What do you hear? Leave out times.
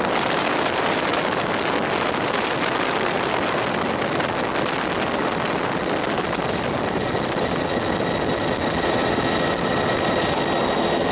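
Steady rotor and motor noise of the aircraft carrying the camera: a dense, even rush with a held high whine that creeps slowly upward in pitch.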